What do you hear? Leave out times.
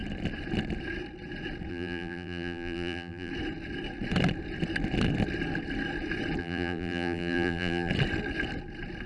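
Riding noise picked up by a camera mounted on a moving bicycle: a steady rumble of road and wind with frequent small rattles and knocks from the mount.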